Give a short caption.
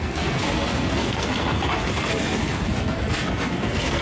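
A small hatchback's engine running hard and its tyres rumbling on the wooden planks of a well-of-death wall: a loud, dense, steady din with a few sharp knocks.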